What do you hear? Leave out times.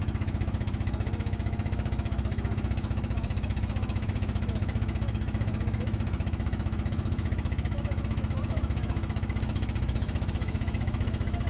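A small engine running steadily at an unchanging speed.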